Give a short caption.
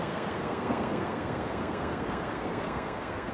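Sea waves breaking offshore and washing up a flat sandy beach.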